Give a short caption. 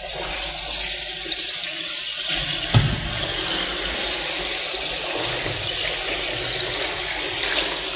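Potato strips deep-frying in hot oil: a steady sizzle.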